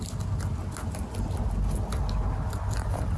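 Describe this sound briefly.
Rabbit chewing a leafy green.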